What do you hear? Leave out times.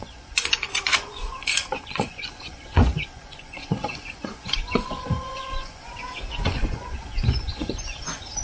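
Small birds chirping, over knocks and clunks from handling a chicken run's wooden mesh door and a plastic poultry drinker.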